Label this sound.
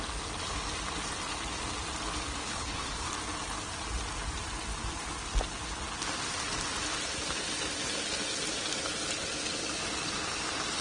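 frying pan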